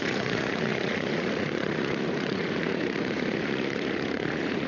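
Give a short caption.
A pack of Junior 2 off-road race karts running flat out, their small engines buzzing together in a steady drone.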